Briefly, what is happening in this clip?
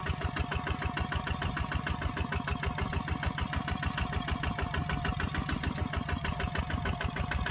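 Kubota ZT140 single-cylinder diesel engine running steadily while plowing, with a fast, even beat of firing pulses.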